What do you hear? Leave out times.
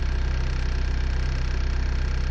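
Toyota Corolla E15's 2.0 D-4D four-cylinder turbodiesel cold-starting at −6 °C.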